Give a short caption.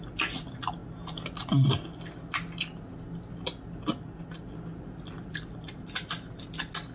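Close-miked chewing of a person eating.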